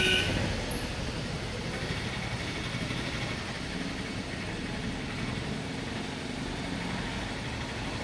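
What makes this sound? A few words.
motor vehicle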